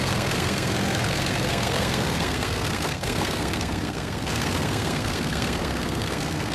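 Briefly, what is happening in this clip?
Shvetsov ASh-62IR nine-cylinder radial aircraft engine running steadily with its propeller turning.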